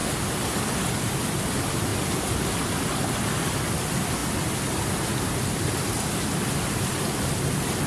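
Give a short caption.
Mountain stream rushing over boulders in foaming white-water rapids: a loud, steady rush of water.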